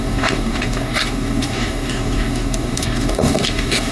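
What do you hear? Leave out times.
Ferret hiccuping.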